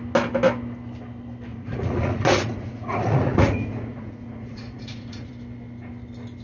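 Kitchen handling knocks and clatter, like a cupboard door or drawer being opened and shut: two small clicks near the start, then rustling and a sharp knock about two seconds in, and another knock about a second later. A faint steady hum runs underneath.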